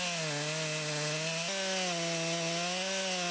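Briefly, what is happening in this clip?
Stihl MS661 two-stroke chainsaw cutting through a beech slab.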